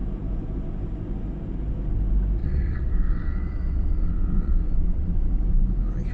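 Ford Transit 2.4 TDCi four-cylinder diesel van running on the road, with engine and road rumble heard inside the cab, growing louder from about two seconds in as it is gently accelerated. The engine is being nursed along below 2000 rpm with a fault the owner puts down to a clogged diesel filter, which drops it into limp mode under too much throttle. A faint high whine runs through the middle.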